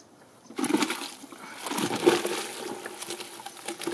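Dry cement powder pouring from a plastic bucket into a bucket of water: a steady, grainy rush that starts about a second in.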